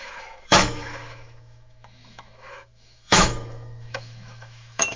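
A hammer strikes a steel punch set against a Wilton bullet vise twice, about two and a half seconds apart. Each blow gives a sharp, ringing metal clang as it works to drive out the vise's seized key pin. A couple of light taps follow near the end.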